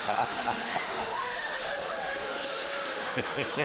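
A man laughing into a close microphone: trailing chuckles that fade over the first second, then a few more short laughs about three and a half seconds in.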